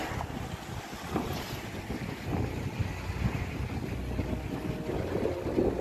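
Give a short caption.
Wind buffeting the microphone: a loud, gusty rumble that rises and falls throughout.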